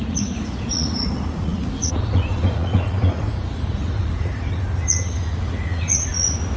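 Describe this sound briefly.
Small birds chirping outdoors.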